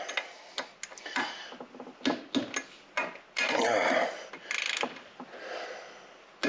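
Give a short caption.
Ratchet of a click-type torque wrench clicking in short runs as the cylinder head bolts of a Yamaha G2 golf cart engine are tightened to torque.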